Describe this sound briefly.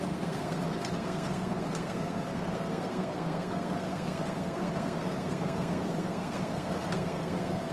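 Inside a 2001 New Flyer C40LF transit bus cruising at steady freeway speed: its Cummins C Gas Plus natural-gas engine and Allison B400R automatic transmission drone at an unchanging pitch, with a steady higher tone above it and road noise.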